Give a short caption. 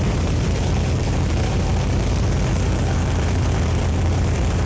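Motorboat engine running steadily at cruising speed: a loud, constant low drone over the rush of churning water.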